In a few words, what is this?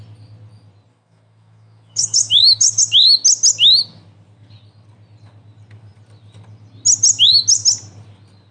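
tit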